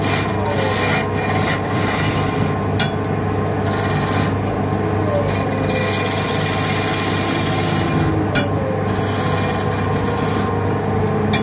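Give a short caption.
Wood lathe running while a hand-held turning chisel cuts a spinning wooden spindle: a scraping hiss that swells and eases as the tool bites, over the machine's steady hum, with a few sharp clicks.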